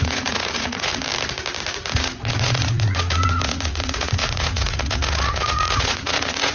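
A ground-mounted firework fountain shooting sparks and bursting stars that crackle and pop in dense, rapid runs with no let-up.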